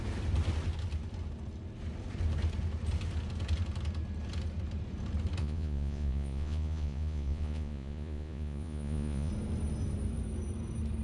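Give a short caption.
Scania OmniCity double-decker bus on the move, heard from inside: the Scania DC9 diesel engine and ZF Ecomat 5HP500 automatic gearbox give a steady low drone.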